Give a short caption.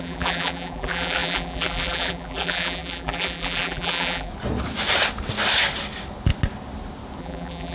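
Fine-mesh sieve worked by hand over a glass bowl, sifting flour, cocoa powder and baking powder.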